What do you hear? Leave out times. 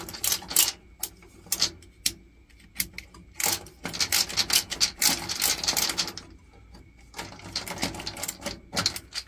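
Bursts of rapid, irregular metallic clicking and tapping from screwdriver work at an old Baxi boiler's gas valve and thermocouple connection, coming in four runs with short pauses between them.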